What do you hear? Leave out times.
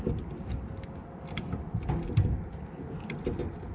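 Hands working on furnace wiring and sheet-metal parts while removing the thermal disc: scattered small clicks, rattles and scrapes.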